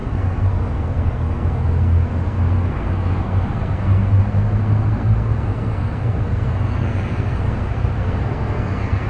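Steady outdoor city ambience: a continuous low rumble and hum with a light hiss above it, cutting in suddenly at the start.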